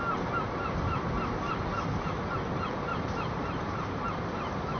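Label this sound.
bird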